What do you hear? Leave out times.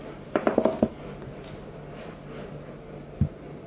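Hands handling a cable and small device.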